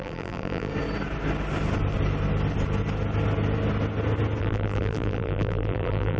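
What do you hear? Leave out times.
Dennis Dragon double-decker bus heard from inside the cabin while driving: a deep engine note with steady body and window rattle.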